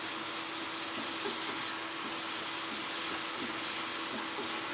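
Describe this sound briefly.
Chopped tomato sizzling in hot oil with onions and spices in a pan, a steady frying hiss over a low hum.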